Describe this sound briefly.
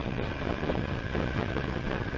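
Honda Hornet 900's inline-four engine running steadily while riding, under a constant rush of wind on the microphone.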